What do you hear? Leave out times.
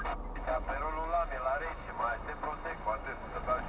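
Talking voices, sounding thin like a car radio, playing inside a moving car's cabin over a low engine and road hum.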